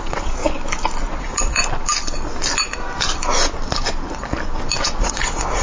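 Metal chopsticks clinking repeatedly against a glass bowl, with close-up chewing between the clinks.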